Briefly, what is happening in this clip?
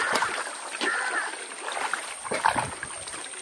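Irregular splashing and dripping of shallow water as a cast net is hauled in by hand.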